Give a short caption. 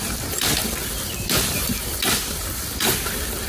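A blade chopping at bamboo.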